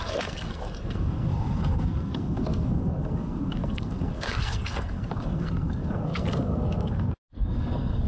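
Wind rumbling on the microphone and water sloshing against a kayak, with a few sharp splashes and knocks. The sound cuts out for a moment about seven seconds in.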